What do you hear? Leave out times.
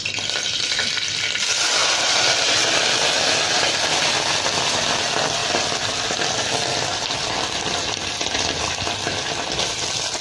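Freshly rinsed, still-wet omena (small sardines) frying in hot vegetable oil in an aluminium saucepan, sizzling loudly.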